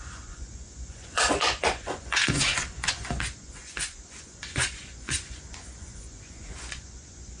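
Sharp clicks and knocks of objects being handled. Two loud ones come close together about one and a half seconds in, followed by a brief clatter and a few lighter scattered taps.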